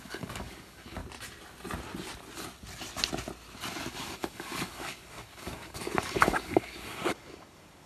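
Clothing handling noise: rustling and light knocks as camouflage trouser fabric is worked over a sock. Near the end there is a louder cluster of knocks and rustles as a combat boot is pulled onto the foot.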